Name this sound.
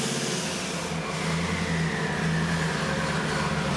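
car engine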